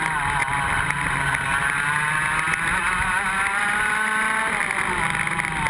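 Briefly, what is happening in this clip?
Iame X30 125cc two-stroke kart engine at racing speed, heard onboard. Its pitch rises along the straights and drops sharply several times as the kart slows for corners, ending in a long climb up through the revs.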